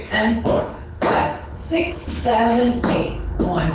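A woman's voice calling out dance counts, over the taps and scuffs of cowboy boots stepping on a tile floor.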